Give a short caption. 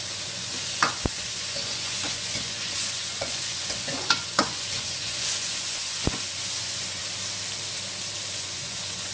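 Vegetables sizzling in hot oil in a wok while being stir-fried with a metal ladle: a steady sizzle broken by irregular sharp clinks and scrapes of the ladle against the wok.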